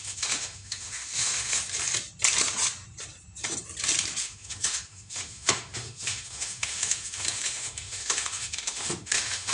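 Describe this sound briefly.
Wax paper crinkling and rustling in irregular crackles as hands press pastry dough into a paper-lined baking pan.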